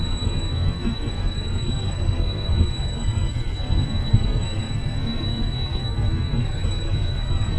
heiderscheid, wind power plant
Standing by a wind mill on a windy summer morning. The steady sound of a inside generator and the regular movement sound of the mills wings. In the distance the traffic of the nearby street.
Heiderscheid, Windkraftwerk
Neben einer Windmühle an einem windigen des im Turm befindlichen Generators und das Geräusch der regelmäßigen Bewegung der MWindrotoren. In der Ferne der Verkehr auf der Straße.
Heiderscheid, éolienne
Debout au pied du mât de l’éolienne. Un avion à moteur traverse le ciel, des oiseaux gazouillent et le bruit du mouvement des pales de l’éolienne.
Project - Klangraum Our - topographic field recordings, sound objects and social ambiences